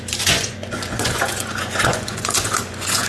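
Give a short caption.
A Magic.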